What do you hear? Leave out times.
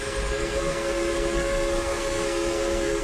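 Steam locomotive's chime whistle blowing one long, loud chord of several notes.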